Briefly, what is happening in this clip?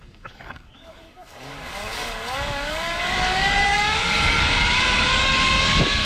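Zipline trolley running along the steel cable, its whine rising steadily in pitch as the rider picks up speed, under rushing wind on the helmet camera's microphone.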